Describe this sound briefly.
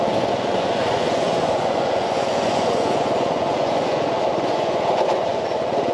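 Steady street traffic noise: the running engines of motorbikes and cars make an even hum.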